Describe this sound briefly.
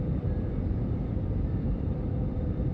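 Jet airliner cabin noise heard from a window seat: the engines and rushing air make a steady low rumble, with a faint steady hum on top.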